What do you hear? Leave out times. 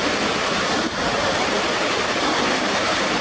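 Niagara Falls' cascading water, a loud, steady rush of water plunging onto rocks and the river below.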